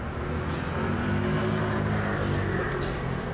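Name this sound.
motor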